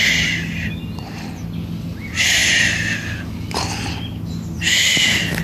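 A person making three slow, breathy snoring sounds about two and a half seconds apart, imitating a sleeping animal. Near the end comes a quick run of knocks and clicks.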